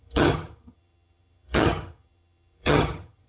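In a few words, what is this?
hammer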